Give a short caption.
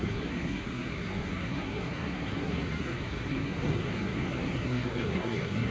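Jet airliner engine noise at an airport.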